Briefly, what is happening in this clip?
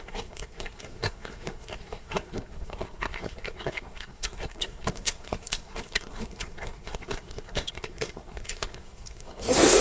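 Close-miked mouth sounds of eating mulhoe, a cold spicy raw-fish soup with somyeon noodles and chili peppers: steady wet chewing and crunching, broken by four loud slurps of noodles.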